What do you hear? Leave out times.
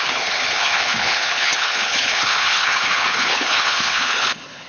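Chicken pieces sizzling and frying in a hot wok as masala is stirred through.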